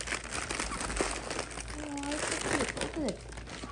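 Gift-wrapping paper crinkling and rustling continuously as a child pulls it off a boxed toy, with a few short voice sounds in the middle.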